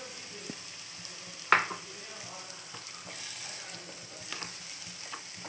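Onion-tomato masala sizzling steadily in a frying pan as mashed bottle gourd is added and stirred in with a wooden spatula. There is a sharp knock about one and a half seconds in, and lighter taps and scrapes of the spatula against the pan follow.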